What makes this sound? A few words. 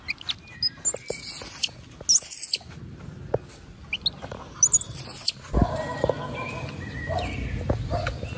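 monkey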